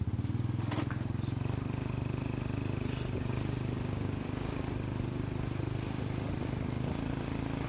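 Habal-habal motorcycle taxi's engine running steadily at a cruising pace, heard from on board.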